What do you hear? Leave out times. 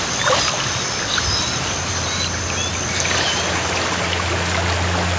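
Running river water, a steady wash.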